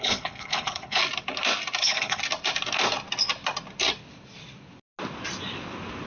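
Handling noise: a fast, irregular run of clicks and rustles as the phone is carried, cutting off suddenly about five seconds in. A steady faint hiss of open-air background follows.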